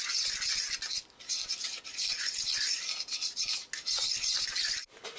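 Thick rice-flour batter being stirred in a mixing bowl, the utensil scraping and rasping against the bowl in quick, irregular strokes that stop about four and a half seconds in.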